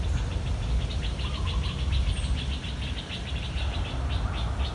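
A steady run of short, high chirps from a small animal, about five a second, over a low rumble.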